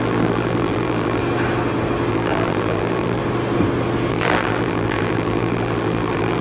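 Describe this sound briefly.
Matrix Daytona XL stone edge shaper and polisher being jogged through its motions: a steady low hum from the machine, broken by a few knocks and clunks as the carriage and the polishing head on its index ring move.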